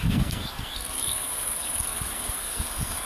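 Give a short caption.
Small birds chirping and twittering over and over.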